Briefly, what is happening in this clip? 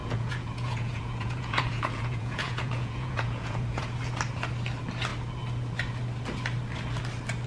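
Cardboard and plastic-wrap packaging being handled, with many small irregular clicks and crinkles, over a steady low hum.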